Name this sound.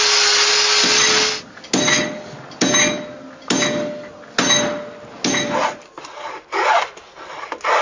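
angle grinder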